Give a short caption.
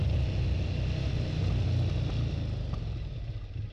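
Motorcycle engine heard through a helmet-mounted camera, mixed with wind rush on the microphone.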